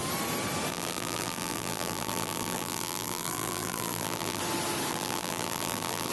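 Small FPV quadcopter's brushless motors and propellers whining in flight, heard through the onboard camera's microphone with wind rush. The pitch drifts up and down a little with throttle.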